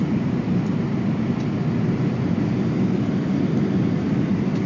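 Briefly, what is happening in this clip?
Steady cabin noise inside an Airbus A320-200 on approach: an even low rumble of airflow and engines heard from a window seat.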